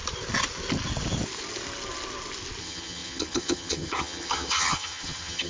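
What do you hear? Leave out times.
Food sizzling as it fries in oil in a metal pot while being stirred, with a metal spoon scraping the pot.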